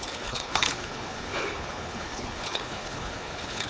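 A few soft clicks and taps from a kitten pawing at a pompom toy on a wire stalk: a quick cluster in the first second, then single taps near the middle and near the end, over a faint steady hiss.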